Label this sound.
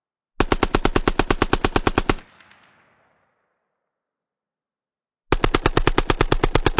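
machine gun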